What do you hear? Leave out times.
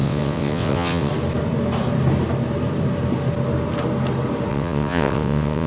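Kitchen noise: a steady low machine hum, with a few sharp knocks and clatters of utensils.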